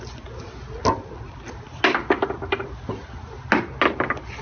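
Backyard trampoline being jumped on: a few irregular thumps with short rattles after them, the loudest about two seconds in and again near the end.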